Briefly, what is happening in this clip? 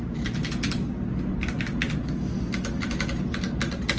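Fast, continuous typing on a Das Keyboard 4 Professional mechanical keyboard with Cherry MX Brown switches: a dense clatter of key clicks and keycaps bottoming out, set on a wooden table.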